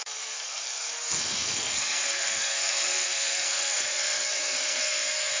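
Miter box saw fitted with an abrasive cutting disc, its motor running with a high whine, then grinding through a steel bar from about a second in with a steady, louder grinding whine.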